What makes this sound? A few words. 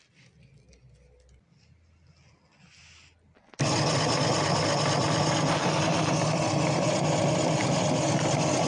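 meat grinder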